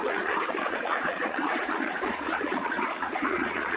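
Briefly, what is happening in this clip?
Swollen hill river in flood, its muddy torrent rushing steadily.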